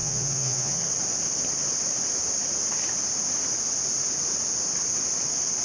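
A steady, high-pitched chorus of insects, one continuous drone. A faint low hum underneath fades out about a second in.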